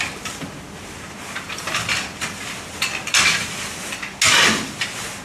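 Stable fork scraping and scooping soiled bedding off a horse-box floor: a run of short scrapes, with two louder, longer ones just past the middle.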